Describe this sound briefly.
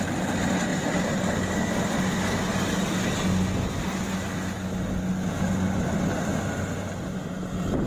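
Kubota DC-70 Plus rice combine harvester cutting rice: its diesel engine runs at a steady pitch, a constant low hum under the rushing noise of the cutting and threshing machinery.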